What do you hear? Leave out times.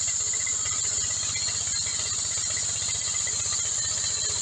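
Portable horizontal band sawmill running and cutting through a log: a steady high-pitched hiss and whine from the band blade over a low hum from the drive.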